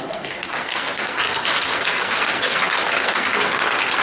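Audience applauding, the clapping swelling about a second in and then going on steadily.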